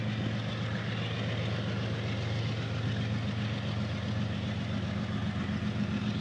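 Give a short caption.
Norfolk Southern GE ES44AC diesel locomotive approaching, its V16 GEVO engine running with a steady low drone that grows louder.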